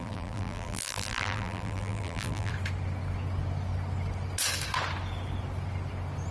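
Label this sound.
air rifle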